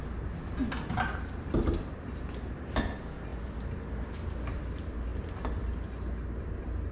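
Pureed soup being poured from a blender jar into a steel stockpot, with a few light knocks and clinks of the jar and pot over a steady low hum.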